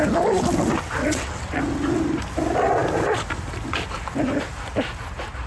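Belgian Malinois dogs growling as they bite and tug on a hanging rope toy, in several rough stretches. The longest runs about a second and a half near the middle, with shorter ones after it.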